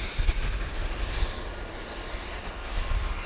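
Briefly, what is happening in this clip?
Aircraft engines running.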